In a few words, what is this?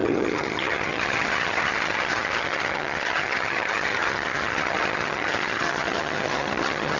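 audience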